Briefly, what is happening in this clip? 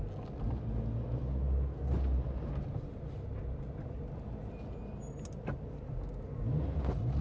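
Triumph Acclaim's four-cylinder petrol engine running as the car is driven away at low speed, swelling a few times.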